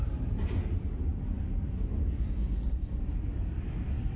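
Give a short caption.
Heavy, steady low rumble of a dark-ride vehicle and its show effects moving through a dark tunnel.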